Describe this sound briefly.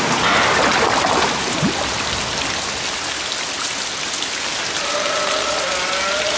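Rain falling on water in a storm.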